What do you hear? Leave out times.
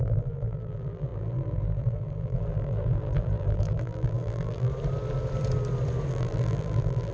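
Onewheel electric skateboard riding over rough asphalt: a heavy tyre rumble with the hub motor's whine rising and falling with speed.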